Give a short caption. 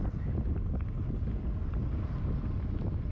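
Wind buffeting the microphone on a moving mountain bike, with tyres rolling over a gravel trail and scattered small clicks and rattles from the bike.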